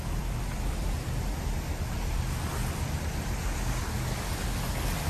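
Sea surf washing up the beach in a steady rush, with wind rumbling on the microphone.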